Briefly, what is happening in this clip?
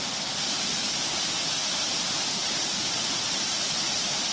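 Two-tier waterfall pouring over rock ledges, a steady rushing hiss that never changes.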